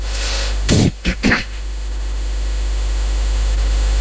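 A man clears his throat in two short bursts about a second in, after a soft breath, over a steady low hum.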